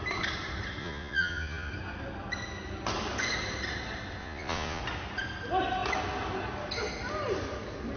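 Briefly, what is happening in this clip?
Badminton rallies in a large echoing hall: repeated sharp racket strikes on the shuttlecock, irregularly spaced, with players' voices calling out over a steady low hum.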